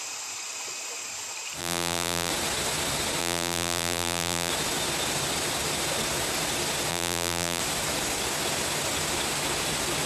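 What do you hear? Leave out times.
A steady rushing noise.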